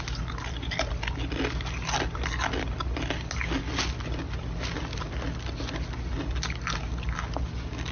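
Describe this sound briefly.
Close-up crunching and chewing of potato chips.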